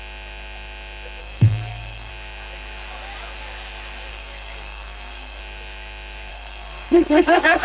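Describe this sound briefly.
Steady mains hum from a PA sound system.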